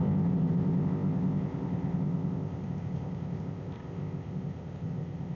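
Steady low hum of a running motor, slowly getting quieter.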